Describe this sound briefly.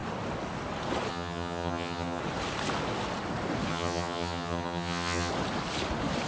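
Muddy floodwater from the overflowing Volturno river rushing across a road, with irregular louder surges of splashing as someone wades through it.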